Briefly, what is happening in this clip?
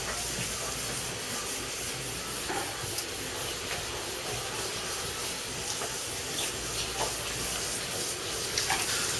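Hand wet-sanding with 1500-grit paper on a hard pad, rubbing over the gloss black paint of a motorcycle side cover: a steady scratchy hiss of paper on paint, with louder strokes now and then. This is color sanding of fresh paint to level orange peel and a slight run.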